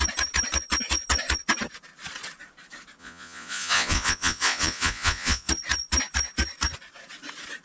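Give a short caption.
Sand point well pipe being pounded into the ground.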